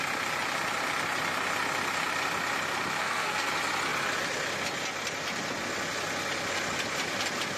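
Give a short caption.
Ford 4000 tractor engine running steadily while the tractor drives along a dirt track, heard close up from the driver's seat.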